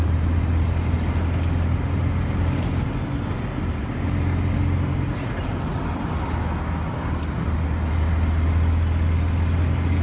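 Car engine and road noise while driving: a steady low hum over tyre noise, easing off briefly twice.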